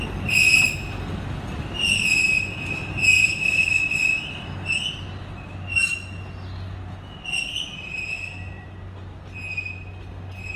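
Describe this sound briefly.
Alishan Forest Railway train behind a DL-43 diesel locomotive passing and moving away.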